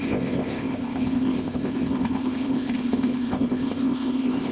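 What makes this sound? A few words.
bus exhaust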